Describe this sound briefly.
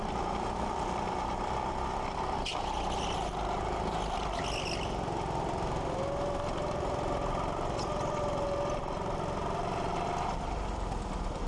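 Go-kart engine running at speed, its pitch rising and falling as the kart brakes and accelerates through the corners, over a steady rumble.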